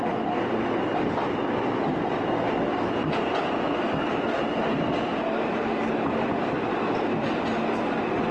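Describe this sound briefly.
R160 subway car running at speed, heard from inside the car: a steady rumble of wheels on rail with scattered clacks over rail joints and a faint high whine through much of it.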